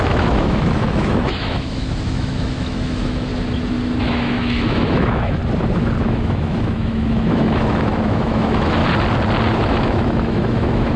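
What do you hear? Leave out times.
Motorcycle engine running at a steady cruise under heavy wind rush on the microphone, the wind swelling in gusts.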